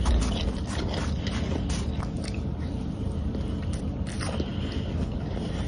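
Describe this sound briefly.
Biting and chewing mouthfuls of powdery ice: irregular sharp, crisp crunches, over a steady low hum.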